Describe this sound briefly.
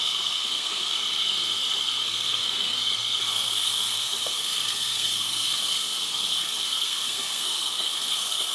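Large band saw running and ripping a slab of banyan wood.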